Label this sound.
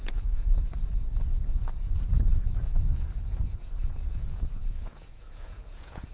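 insects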